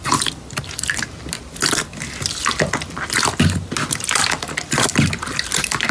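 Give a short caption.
Hands squeezing, poking and stretching slime: a dense run of crackling, popping clicks.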